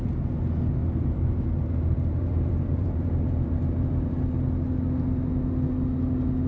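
VAZ 2111's engine and exhaust droning steadily inside the cabin while cruising on a highway, over tyre and road noise. The drone's pitch rises slightly toward the end.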